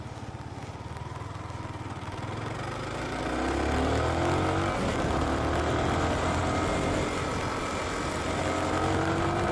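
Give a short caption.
Sport motorcycle engine pulling through the gears while riding, its pitch rising in several long sweeps with breaks at the shifts, over steady wind and road noise.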